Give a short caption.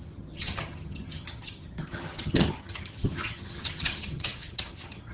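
Two dogs play-fighting, a large yellow dog and a small scruffy terrier-type dog: irregular short dog vocal noises and scuffling on a hardwood floor. A few heavier thumps.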